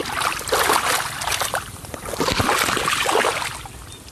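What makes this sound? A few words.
water splashing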